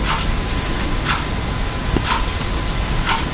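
A clock ticking faintly, one tick a second, four ticks in all.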